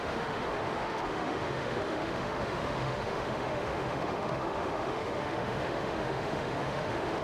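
Steady drone of a light aircraft's engine and propeller heard inside the cabin in flight, a constant low hum under a dense rush of noise.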